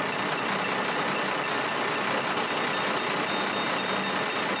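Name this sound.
train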